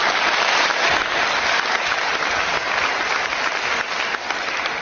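Audience applauding, thinning out slowly toward the end.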